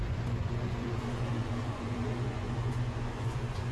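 Steady, even hum and hiss of a ventilation or air-conditioning fan.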